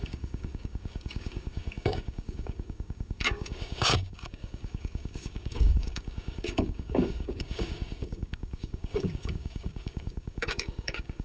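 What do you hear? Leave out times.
A Cannondale Habit SE mountain bike being lifted and loaded into the back of a van: scattered scrapes, clicks and light knocks.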